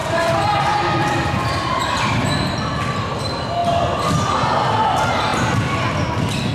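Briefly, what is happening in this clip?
A basketball being dribbled and bounced on a gym's hardwood floor during a game, under a steady babble of many overlapping voices from players and spectators in the hall.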